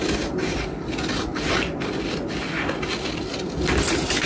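Large tailoring scissors snipping through a paper sleeve pattern along its marked cutting line, a steady run of short snips about two to three a second, the loudest about four seconds in.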